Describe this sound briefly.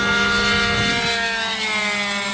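NGH 9cc single-cylinder two-stroke gasoline engine of a radio-controlled model airplane, turning an 11x7 propeller, running in flight. Its note rises and falls in pitch as the plane turns and passes.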